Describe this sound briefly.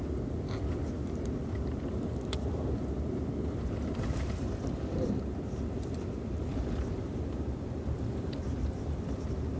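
Steady road and engine rumble of a moving vehicle, heard from inside as it drives along.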